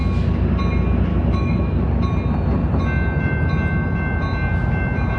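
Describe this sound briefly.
Locomotive air horn sounding the grade-crossing signal of two long blasts, one short and one long, over the rumble of a passing train.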